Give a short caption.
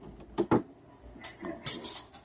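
Metal cutlery clinking and rattling in a countertop dishwasher's plastic rack as it is unloaded: a string of sharp clinks.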